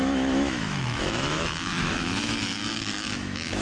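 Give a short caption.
KTM SX 250F motocross bike's four-stroke single-cylinder engine heard on board at race pace, revving hard and easing off again and again, its pitch repeatedly climbing and dropping.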